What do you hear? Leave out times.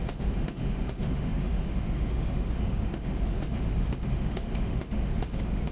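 Steady drone of engine-room machinery, with rapid, irregular metal knocks and taps running through it from work on a vacuum-pump part clamped in a vise.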